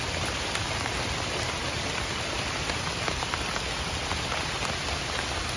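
Steady rain falling: an even hiss with scattered light drop ticks.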